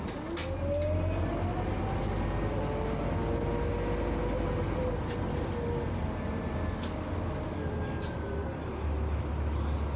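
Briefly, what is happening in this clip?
Scania K94UB bus's 9-litre six-cylinder DC9 diesel with its ZF five-speed automatic gearbox, running under way.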